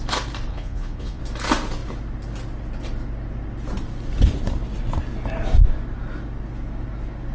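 A Pokémon booster pack's foil wrapper crinkling as it is torn open, followed by the rustle and slide of trading cards being handled. Two dull thumps, the loudest sounds, come about four and five and a half seconds in.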